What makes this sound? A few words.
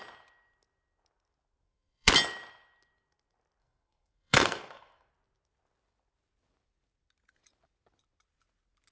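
pistol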